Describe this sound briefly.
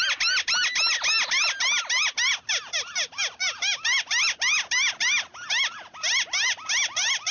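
White-browed crake calls played as a bird-lure recording.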